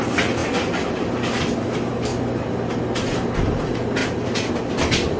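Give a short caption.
Salt shaker being shaken over pork steaks in a foil pan: faint, irregular ticks and patters over a steady low hum.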